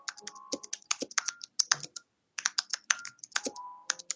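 Typing on a computer keyboard: a quick, irregular run of keystrokes with a brief pause about two seconds in.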